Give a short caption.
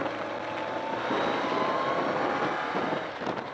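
BMW K1200R Sport's inline-four engine accelerating on a wet road.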